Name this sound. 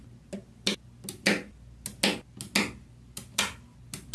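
magnetic balls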